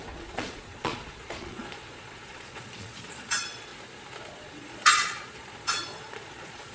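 Cabbage frying quietly in olive oil in a pan, under scattered clinks and knocks of cookware being moved about. The loudest is a ringing metal clank about four and a half seconds in, with another shortly after.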